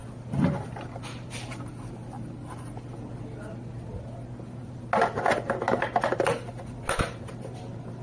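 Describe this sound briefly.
Handling noises from a hard-plastic mini thermal receipt printer and its rechargeable battery pack: a few light knocks.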